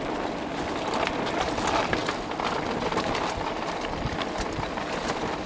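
Mountain bike rolling over a bumpy grass-and-dirt track: steady rolling noise from the tyres with frequent small rattling clicks from the bike and camera mount.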